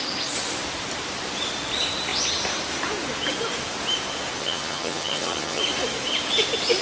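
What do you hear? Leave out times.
A songbird singing outdoors.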